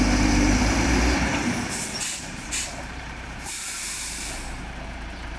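Heavy truck's diesel engine running hard under load as it drags a cement tanker trailer out of a ditch, then throttling back about one and a half seconds in. Short hisses of air follow, then a longer air-brake hiss about four seconds in.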